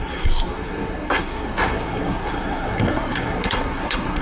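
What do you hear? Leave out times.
Motorhome engine running low and steady in the cab.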